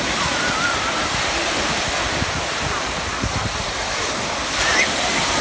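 Surf breaking and washing onto a sandy beach, with wind buffeting the microphone in gusts, strongest about three and a half seconds in and just before the end.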